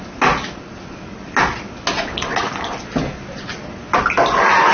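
A spoon stirring rice and chicken broth in a pot: six or so sharp clinks of the spoon against the pot, with a wet sloshing of the liquid about four seconds in.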